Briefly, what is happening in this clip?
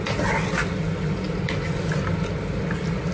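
Pork and vegetable stir-fry sizzling steadily in a frying pan while a wooden spatula stirs it, with a few light knocks of the spatula against the pan.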